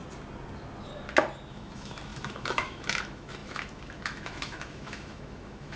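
Plastic tubes of egg tofu being handled and squeezed out over a stainless steel bowl: a sharp click about a second in, then scattered crinkling and clicking of the packaging.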